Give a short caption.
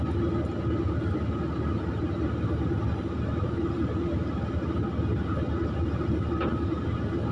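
Hydraulic excavator's diesel engine running steadily, heard from inside the cab while the arm digs.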